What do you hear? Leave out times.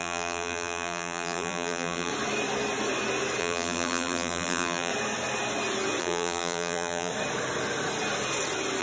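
Dirt Devil Breeze upright vacuum cleaner running steadily: a continuous motor whine and airflow noise as it is pushed back and forth over carpet and bare wood floor, with the lower hum shifting slightly now and then.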